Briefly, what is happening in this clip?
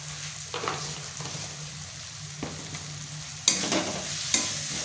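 Onions, tomatoes and ground spices sizzling in oil in a kadhai while a spatula stirs and scrapes the pan, with frequent sharp clicks of the spatula against the metal.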